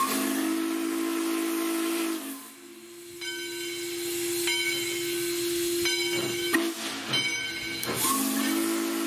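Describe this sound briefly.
Valley Railroad No. 40, a 2-8-2 Mikado steam locomotive, blows its three-chime Texas & Pacific whistle in three long blasts.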